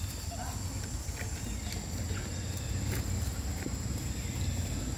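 Long-tailed macaques moving over dry leaves and stone: scattered light rustles and clicks, with one faint short rising call about half a second in. A steady low rumble and a thin high steady tone run underneath.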